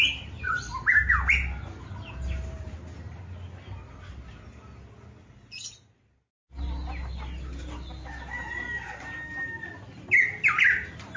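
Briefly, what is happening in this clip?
Caged variable pitohui singing loud, fast runs of short chattering notes in bursts, with pauses between them.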